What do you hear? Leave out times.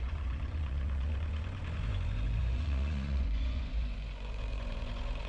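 Diesel engine running steadily and loud.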